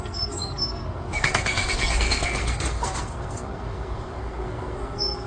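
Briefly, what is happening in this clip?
Small birds giving a few short, high, falling chirps now and then.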